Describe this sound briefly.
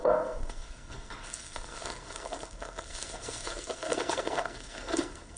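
Paper crinkling and rustling as packaging is handled, with a few light taps and knocks from a small watch box.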